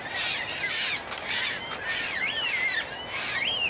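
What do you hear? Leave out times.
A flock of birds squawking and screeching, with many short harsh calls overlapping almost without a break.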